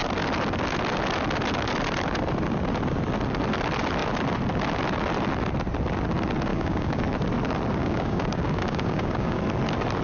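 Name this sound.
car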